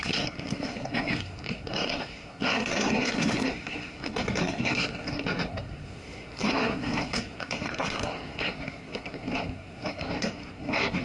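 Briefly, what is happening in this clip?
Handling noise of toy cars being moved and set down on a tabletop: a small die-cast car and a monster-truck toy shuffled around by hand, making irregular scrapes, rustles and clicks.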